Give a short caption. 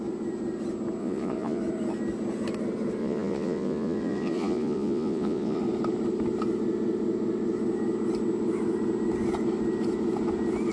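RC excavator's electric motors whirring steadily while its bucket scrapes through dirt and stones.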